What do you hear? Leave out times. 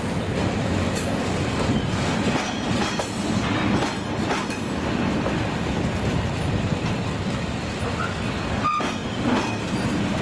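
Freight train rolling past at close range, its wheels clattering over rail joints in a dense run of knocks.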